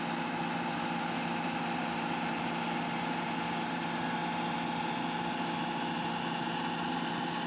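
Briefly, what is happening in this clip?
The diesel engine of a SANY truck-mounted concrete pump running steadily, with a constant high tone over the engine drone.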